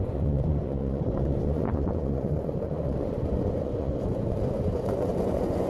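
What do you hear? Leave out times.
Longboard wheels rolling over pavement: a steady rumble.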